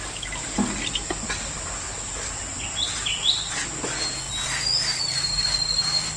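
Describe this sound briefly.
Outdoor rural ambience: birds giving short whistled chirps now and then over a steady high insect drone, with scattered light knocks and taps.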